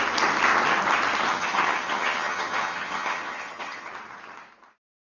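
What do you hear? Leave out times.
Audience applauding.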